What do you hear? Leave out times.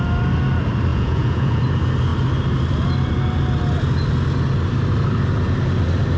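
Engines of a column of tracked armoured vehicles, K2 tanks and an armoured bridge-laying vehicle, running in a steady heavy rumble. Faint whines drift slowly up and down in pitch above it.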